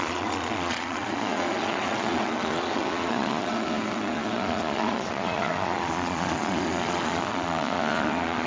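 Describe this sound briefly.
Several BriSCA F1 stock cars' V8 engines racing together, loud and continuous, their pitch rising and falling as they accelerate and back off around the oval.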